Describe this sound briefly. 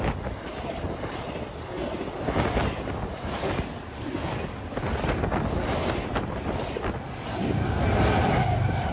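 Double-stack intermodal freight train rolling past close by: steel wheels clicking over the rail joints again and again, with wind buffeting the microphone.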